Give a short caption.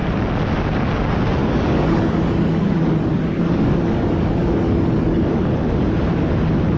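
Onboard sound of an E-flite Night Timber X RC plane in flight: steady rush of airflow over the camera microphone with the electric motor and propeller droning underneath.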